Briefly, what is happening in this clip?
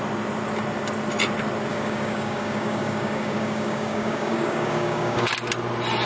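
A power tool's motor running steadily with a whir.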